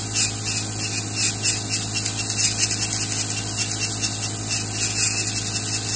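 Podiatrist's electric nail drill grinding down a thick fungal toenail with a rotary burr. A steady motor hum runs under a hiss of water-and-alcohol spray, and the grinding comes in quick, irregular scratchy strokes.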